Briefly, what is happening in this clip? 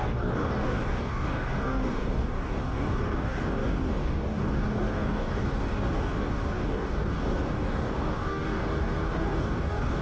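Yamaha R15 V3 single-cylinder engine running at highway speed under a heavy low rumble of road and wind noise.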